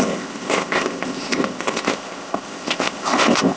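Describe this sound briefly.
Hands handling art supplies on a desk: intermittent quiet rustling and crinkling of paper and plastic, with light taps and clicks as acrylic paint tubes and a plastic palette tray are set down on a cutting mat.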